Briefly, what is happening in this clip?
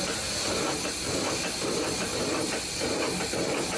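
Industrial sewing machine stitching through a suede boot upper, running in fast, even stitching runs that stop briefly a few times, over a steady hiss.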